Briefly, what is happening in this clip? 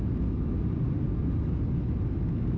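Boeing 737 MAX 9's CFM LEAP-1B engines spooling up for the takeoff roll, heard from inside the cabin.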